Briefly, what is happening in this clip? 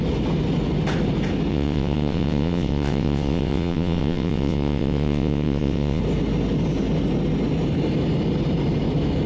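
Steady cabin drone of an Airbus A320 airliner descending for landing: engine and airflow noise heard from inside the cabin, a deep, even rumble.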